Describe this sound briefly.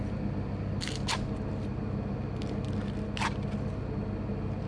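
A kitchen knife cuts through crisp-grilled saury sanga-yaki on a wooden cutting board.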